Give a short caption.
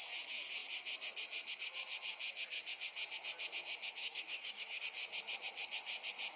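Summer insect chorus: a steady, high-pitched shrill pulsing rapidly and evenly.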